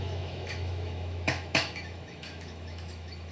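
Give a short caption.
Light metallic clinks and knocks from a welded steel-rod ring being turned and handled, several sharp ones spread unevenly, over a low steady hum that fades away.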